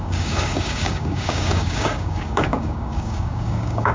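Rope being pulled and wrapped around two crossed wooden staves while tightening a square lashing: soft rustling swishes as the rope slides, with two sharp clicks or knocks, about two and a half and four seconds in, the second louder.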